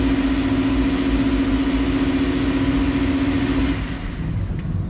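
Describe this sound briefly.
Subaru Forester 2.0i-S's 2.0-litre flat-four engine running just after starting.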